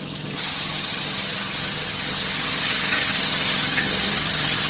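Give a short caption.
Bacon sizzling as it renders its fat in a deep pan on a gas stool burner, with a steady low hum underneath.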